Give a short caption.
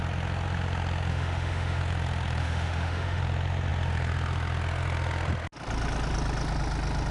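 New Holland Al-Ghazi tractor's diesel engine running hard under load as it drags a cultivator through the soil, front wheels lifted.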